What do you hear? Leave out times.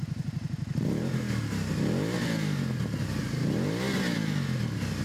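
2013 Can-Am Spyder RS-S's Rotax V-twin idling steadily through a Two Brothers Racing dual slip-on exhaust.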